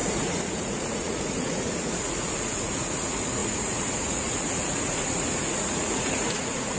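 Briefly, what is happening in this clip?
Steady outdoor forest ambience: an even rushing hiss like running water, under a high, steady shrill drone. The mix shifts slightly a few times.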